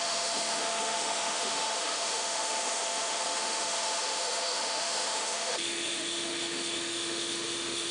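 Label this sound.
workshop noise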